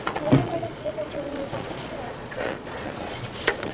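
Wooden skin-on-frame kayak frame being turned over and set down on a table: a few light wooden knocks, then one sharp knock near the end as it comes down.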